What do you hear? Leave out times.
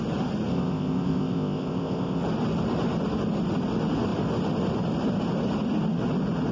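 New York City subway train running past alongside the platform: a loud, steady rumble of the cars rolling over the rails.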